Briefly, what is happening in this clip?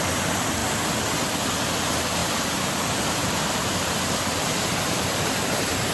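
Steady rushing of a partly frozen waterfall pouring down a rocky cascade into a pool, an even, unbroken wash of falling water.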